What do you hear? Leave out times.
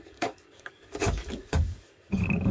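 Scattered clicks, taps and light clatter of hand work on a motorcycle's cooling system, as tools and silicone coolant hoses are handled.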